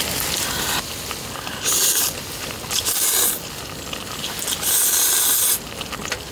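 Ramen noodles slurped off chopsticks in three slurps, about one and a half, two and a half and four and a half seconds in, the last the longest.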